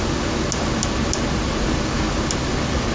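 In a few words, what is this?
computer mouse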